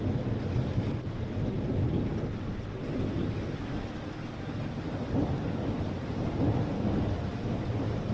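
Steady rain falling, an even wash of noise with a deep, constant low rumble under it.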